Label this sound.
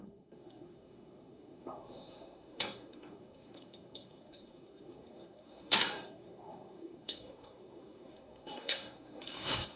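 mallet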